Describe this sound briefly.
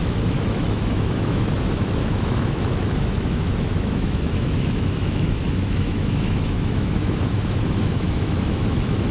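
Honda CBR1100XX Blackbird's inline-four engine running at a steady cruise, with wind rushing over the microphone.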